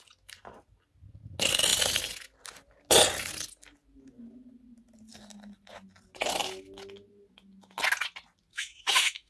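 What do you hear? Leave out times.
A spatula pushing and scooping through shaving foam and glitter glue in a plastic tub, heard as a series of short, separate squishing strokes.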